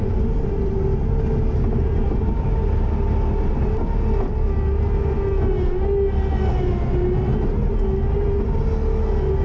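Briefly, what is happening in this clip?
Bobcat T650 compact track loader's diesel engine and hydraulics running steadily, heard loud from inside the cab, its pitch wavering a little as the machine works dirt.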